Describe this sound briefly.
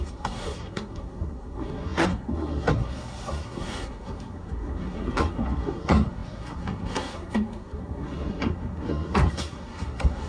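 Irregular clicks, knocks and clunks of hard parts being handled, about a dozen spread unevenly, over a low steady hum.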